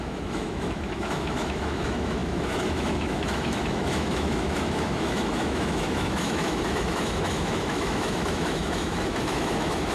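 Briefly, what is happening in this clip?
R62A subway train running along an elevated steel structure and pulling into the station: a loud, steady rumble of wheels on rails.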